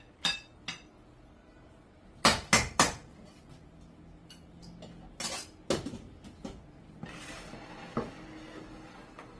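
Metal serving spoon clinking and knocking against a stainless steel pot and plates as rice and peas are dished out: a few light clinks, then three loud knocks close together about two and a half seconds in, and more clinks later.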